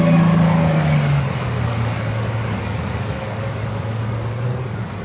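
A low, steady droning hum that swells in, its pitch dropping a step about a second in, then holding level.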